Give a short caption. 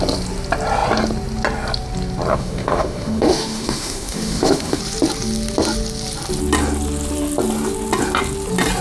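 Sliced shallots, garlic, chillies and tomatoes frying in oil in a steel wok, sizzling, while a metal spatula repeatedly scrapes and knocks against the wok as they are stirred.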